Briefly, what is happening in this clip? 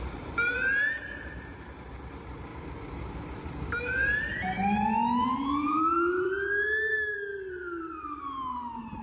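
Steady rumble of engine and street noise.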